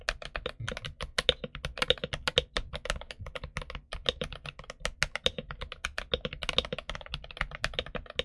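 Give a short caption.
Continuous fast typing on an FL Esports CMK98 full-size mechanical keyboard fitted with Kailh Box Red linear switches and PBT SA-profile keycaps, heard close up as a dense, steady run of keystroke clacks. The sound is not too loud and a little listless, lacking oomph.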